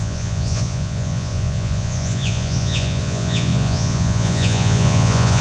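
Low engine rumble of a passing motor vehicle, growing steadily louder as it approaches. Several short high chirps come in the middle.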